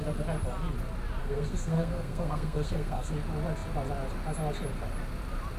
Zhongzheng District, Taipei - Protest
Speech, University professors and students gathered to protest, Sony PCM D50+ Soundman OKM II
Taipei City, Taiwan, 9 October